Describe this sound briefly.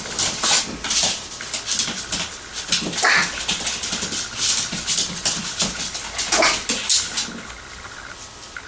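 A Yorkshire terrier puppy playing on a tile floor: scattered clicks and scrapes of claws and toys, with short high dog yips here and there.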